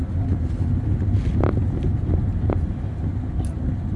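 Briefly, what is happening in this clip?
Moving passenger train heard from inside the coach: a steady low rumble of wheels on rail, with scattered short clacks as the wheels pass over joints in the track.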